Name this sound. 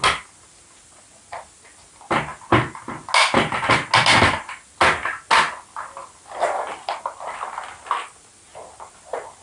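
lentils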